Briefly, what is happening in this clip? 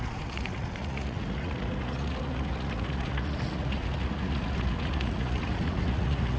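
Wind rushing over the microphone of a moving e-bike, with its tyres crackling over a gravel road.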